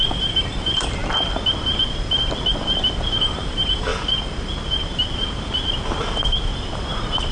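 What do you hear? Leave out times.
Insects trilling steadily in a high-pitched, continuously pulsing chorus, with a few faint clicks and taps scattered through it.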